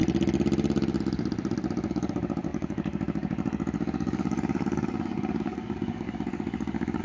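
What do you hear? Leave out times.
1997 Kawasaki Vulcan 500's parallel-twin engine idling close by.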